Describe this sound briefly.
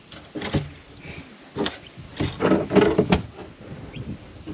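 Old weathered plank door of a dugout knocking and scraping as it is handled.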